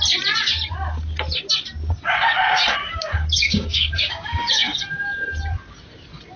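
A rooster crows in the background about two seconds in, among chicken clucks, over the small clicks of someone eating rambutan close by.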